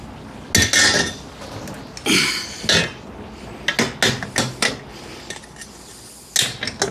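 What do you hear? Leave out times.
Irregular sheet-metal clanks, clicks and rattles from the air handler's cabinet and filter being handled, in scattered clusters with short quiet gaps.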